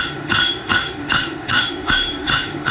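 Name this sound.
hammer on anvil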